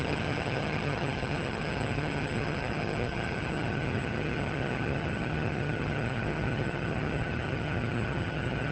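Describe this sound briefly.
Small multirotor drone's motors and propellers heard through its own onboard camera: a steady high whine over rushing wind noise. The pitch shifts slightly a couple of times.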